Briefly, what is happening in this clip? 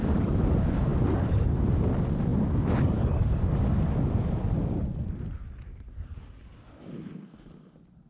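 Wind rushing over the microphone as a skier runs downhill, with skis scraping and chattering over snow and bumps in sharp bursts.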